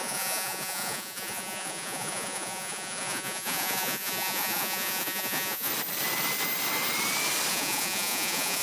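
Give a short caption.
Wren Super Sport model jet turbine running on the ground.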